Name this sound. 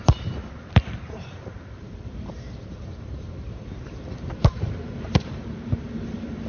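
football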